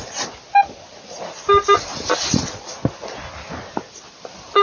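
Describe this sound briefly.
Metal detector giving about ten short beeps at two or three different pitches, some higher and some lower, as its search coil is swept over grass.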